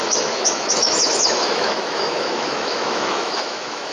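Dawn insect chorus trilling steadily, with a quick run of short high bird chirps in the first second and a half.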